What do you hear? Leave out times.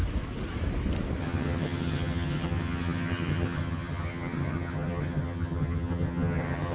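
Wind buffeting the microphone over the hiss of traffic passing on a wet road, with a few swells as vehicles go by.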